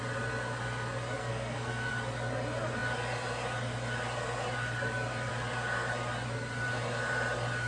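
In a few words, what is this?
hair dryer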